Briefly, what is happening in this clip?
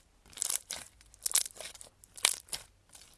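Clear slime with block beads being squished and pressed by hand.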